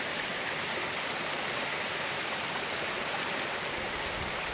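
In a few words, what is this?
frog and stream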